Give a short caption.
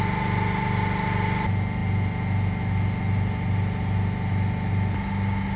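Two Bitzer 6J-33.2Y six-cylinder semi-hermetic reciprocating refrigeration compressors running steadily together: a deep, evenly pulsing hum with a faint higher whine.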